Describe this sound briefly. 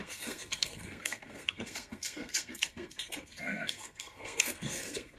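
Two people eating rice fast with chopsticks from glass bowls: many quick, irregular clicks of chopsticks against the glass, with chewing and breathing sounds.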